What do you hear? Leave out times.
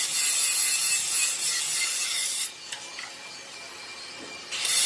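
Steady metalworking machine noise, a scraping, hissing sound strongest in the high range, in several abrupt cuts.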